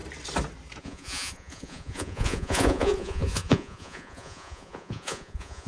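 A keycard door lock being unlocked and a metal door opened: a handful of sharp clicks from the lock, lever handle and latch, with handling noise in between, the sharpest click about three and a half seconds in.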